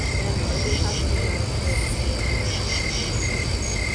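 Crickets chirping in an even rhythm, about two chirps a second, with fainter higher chirps above them and a low rumble underneath.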